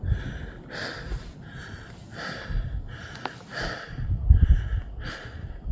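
A person breathing hard and fast close to the microphone, winded from climbing to a 13,000-foot summit. Short rasping breaths come in a steady run, one or two a second. A low rumble on the microphone joins in a little past the middle.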